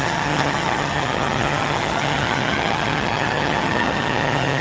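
Airbus A321-231's IAE V2500 turbofan engines spooling up at the start of the takeoff roll: a steady jet engine noise with a whine rising slowly in pitch.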